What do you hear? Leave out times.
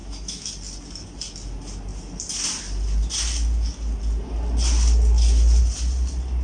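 Short scraping strokes at irregular gaps, from a squash being worked by hand as it is prepared for cooking, over a low steady rumble.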